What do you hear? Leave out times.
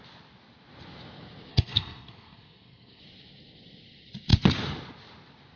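Aerial fireworks booming close up at the launch site.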